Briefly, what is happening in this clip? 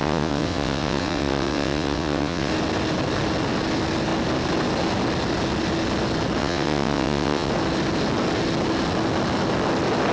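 Motorcycle engine accelerating hard from a standing start.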